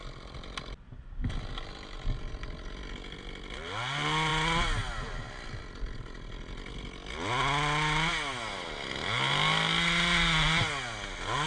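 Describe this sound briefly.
Echo CS-271T top-handle two-stroke chainsaw cutting maple limbs.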